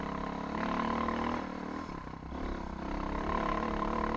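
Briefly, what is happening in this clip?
KTM off-road motorcycle engine running under load on a dirt trail.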